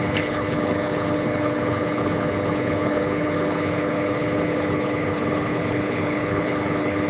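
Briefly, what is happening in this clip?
Steady electrical mains hum, a constant buzz made of several steady tones, with a few faint light clicks.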